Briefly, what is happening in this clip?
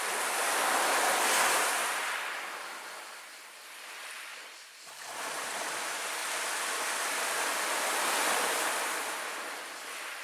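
Small sea waves washing up over a pebble beach and rolling back across the stones.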